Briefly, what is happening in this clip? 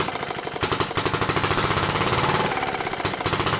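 Lister Petter AB1 single-cylinder air-cooled diesel engine running with a steady knocking beat, still cold after a hand-crank start.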